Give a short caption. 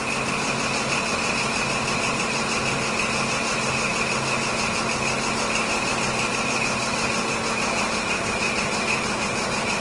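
Diesel engine of a Class 43 HST power car running with a steady high whine over a low engine note.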